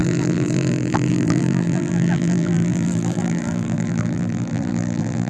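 An engine running steadily at a fairly even pitch, dipping slightly about half a second in, then cutting off abruptly near the end.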